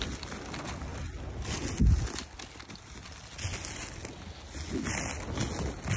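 Footsteps through wet, rough grass, with rustling and crunching that grows louder about four and a half seconds in. A single low thump about two seconds in.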